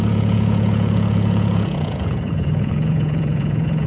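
Lifeboat's diesel engine running steadily in ahead propulsion, driving its ducted propeller. About two seconds in, its note changes and settles at a new steady pitch.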